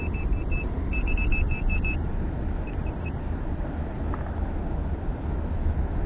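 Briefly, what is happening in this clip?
Metal-detecting pinpointer beeping in short bursts and rapid pulses of a high tone as it is probed in a dug hole of soil, over a steady wind rumble on the microphone.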